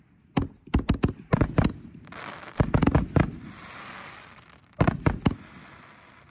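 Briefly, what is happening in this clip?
Super Wave 5-inch canister firework shells firing and bursting: an irregular string of sharp booms, several in quick succession, with a crackling hiss lingering after some of them.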